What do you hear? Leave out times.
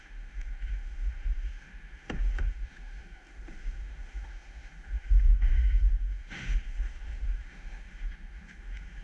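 Kayak paddling: paddle blades splashing and dripping water in a steady wash, with a few sharp knocks scattered through, over a low rumble on the microphone.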